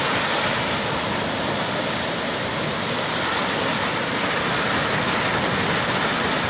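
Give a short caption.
Small sea waves breaking and foamy surf washing up a sandy beach: a steady rushing hiss that swells and eases as each set of waves comes in.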